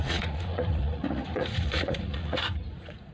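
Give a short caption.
Knife cutting spring onions and ginger on a cutting board: a handful of irregular sharp knocks as the blade meets the board.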